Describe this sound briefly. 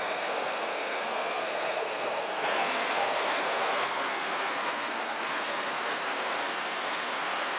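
Creek water rushing over granite ledges in a steady whitewater hiss. The level and tone shift abruptly a few times.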